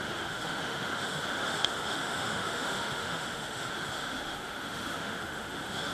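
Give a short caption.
Motorcycle riding along a road, heard from a camera on the bike: a steady mix of engine and wind noise.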